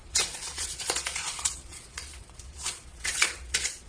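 Tarot cards being shuffled and handled by hand: faint, irregular crisp flicks and rustles of card stock, several to a second, over a low steady hum.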